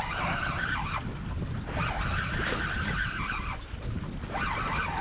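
Fishing reel being cranked in three bursts, its gears whirring up to speed and slowing again each time, while a red snapper is reeled up on a bent rod. Wind buffets the microphone throughout.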